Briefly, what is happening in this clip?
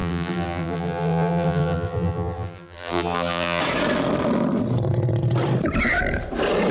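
Dragon roaring.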